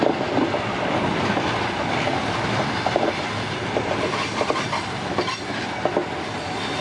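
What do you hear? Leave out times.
Russian Railways passenger coaches rolling past at close range: a steady wheel-on-rail rumble with repeated clatter over the rail joints.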